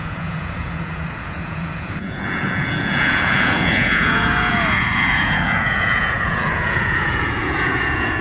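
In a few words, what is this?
jet airliner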